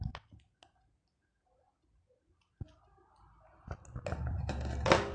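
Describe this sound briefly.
Steel scissors snipping through a folded paper fan.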